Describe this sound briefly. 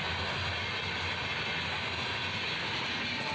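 WDP4B diesel locomotive running past with a deep engine hum.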